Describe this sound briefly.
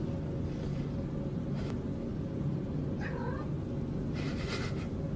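Domestic tabby cat growling low and without a break, a defensive warning.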